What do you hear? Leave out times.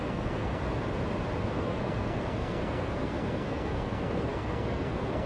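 Steady rushing of the Reversing Falls tidal rapids, whitewater churning as the tide runs out toward the sea.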